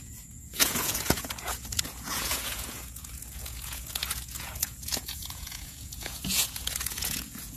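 Damp clay soil being dug out in clods: lumps tearing loose with their roots and crumbling, with a few sharp knocks.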